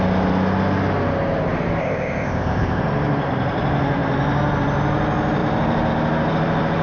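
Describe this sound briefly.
A 1984 Freightliner cab-over's Cummins diesel pulling on the road, climbing in revs and dropping back at three gear shifts, with a high whistle that rises and falls with the revs.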